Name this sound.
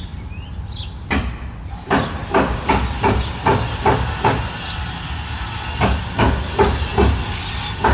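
scraping on stone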